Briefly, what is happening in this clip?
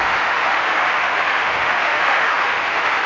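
Audience applauding steadily.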